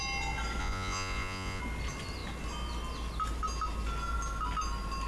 Patmos, Liginou, Griechenland - Weide Ziegen 0
Ein Tag später zur gleichen Zeit: Die Ziegen ziehen allmählich weiter.